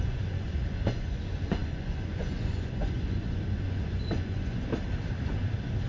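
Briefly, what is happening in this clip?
Passenger train carriage rolling on the track and gathering speed after departure, its rumble growing steadily louder.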